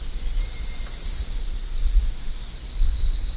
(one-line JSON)
{"title": "奇美村, Rueisuei Township - Birds singing", "date": "2014-10-09 14:17:00", "description": "Birds singing, Traffic Sound, In the side of the road", "latitude": "23.50", "longitude": "121.41", "altitude": "162", "timezone": "Asia/Taipei"}